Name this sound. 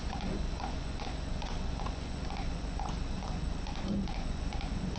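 computer mouse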